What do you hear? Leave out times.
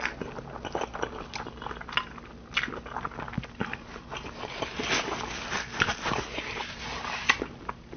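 A person slurping and chewing spicy instant noodles, heard close up: wet, clicky mouth sounds with several louder slurps, and a metal fork clinking against a glass bowl.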